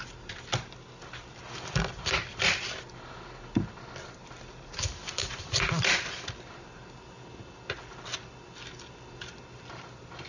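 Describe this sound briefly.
A fresh head of broccoli being broken into florets by hand: crisp snaps and cracks of the stalks with leafy rustling.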